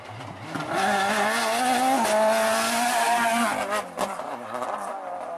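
Renault Clio Maxi rally car's four-cylinder engine at high revs as the car comes up and passes close by, loudest from about half a second in to about three and a half seconds in, with a drop in pitch partway through. A few sharp cracks come around three and a half seconds in, then the engine revs rise again as the car pulls away.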